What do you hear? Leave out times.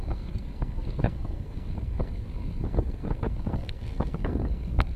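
Wind buffeting the microphone as a Motobecane Fantom Cross cyclocross bike rolls along an asphalt road. A steady low rumble from the tyres and the wind runs under frequent irregular rattling clicks from the bike.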